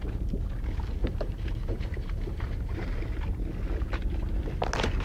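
Steady low rumble aboard a boat under way, with wind buffeting the microphone and scattered small clicks. A sharp knock about four and a half seconds in, and a smaller one just before the end.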